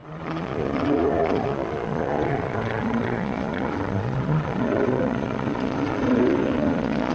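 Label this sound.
aircraft engine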